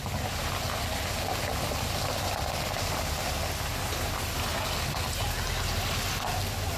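Shallow creek water rushing steadily over rocks, with small splashes, as a heavy pickup truck drives into the ford. The truck's engine makes a low rumble underneath.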